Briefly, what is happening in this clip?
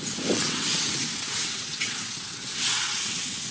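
Pounded country chicken sizzling as it fries in oil in a clay pot while it is mixed by hand and stirred.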